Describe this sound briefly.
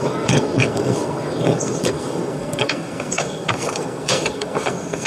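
A power cord's plug being pushed into a truck camper's power inlet and its locking collar twisted on.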